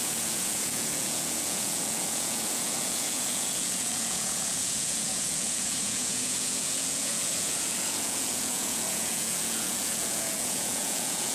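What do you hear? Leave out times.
Several small go-kart engines running steadily as a pack of karts laps a dirt track and passes close by.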